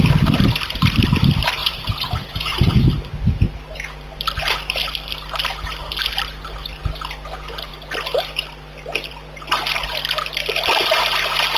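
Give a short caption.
Brown bear cub splashing and sloshing in a shallow muddy pool.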